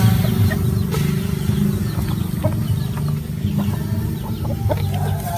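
Chickens clucking in the background, short scattered calls over a steady low rumble.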